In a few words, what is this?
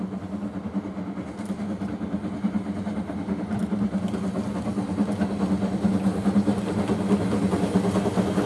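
freight train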